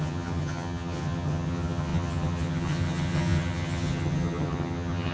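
Steady street traffic noise with the low, wavering hum of running engines.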